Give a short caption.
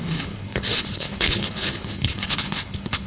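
Scraping and rustling right on a phone's microphone as a cat's fur and face brush against the phone.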